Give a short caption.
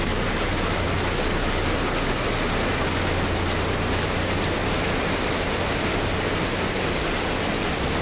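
Heavy rain falling steadily, with van engines running.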